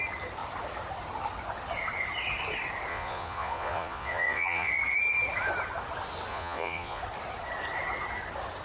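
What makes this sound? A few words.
bird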